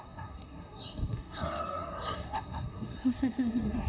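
A toddler's short high-pitched squeal in the middle, rising and then held for under a second. Near the end a lower voice gives a few short notes.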